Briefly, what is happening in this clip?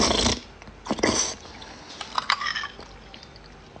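Close-up slurping of a gooey, jelly-like dessert sucked off a spoon.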